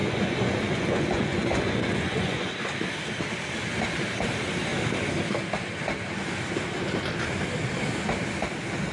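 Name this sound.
steam train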